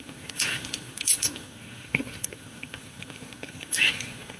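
Pen writing on paper: a few faint, short scratchy strokes, the loudest a little over a second in and another near the end.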